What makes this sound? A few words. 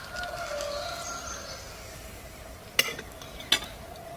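rooster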